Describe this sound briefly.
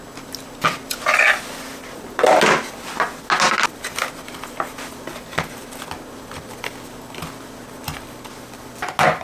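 Kitchen handling sounds: scattered light knocks.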